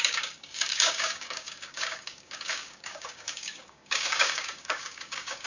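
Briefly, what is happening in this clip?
Gritty potting mix, substrate cut with coarse building sand, being scooped by hand and sprinkled into a plastic seedling cell tray.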